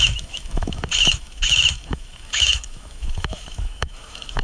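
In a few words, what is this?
footsteps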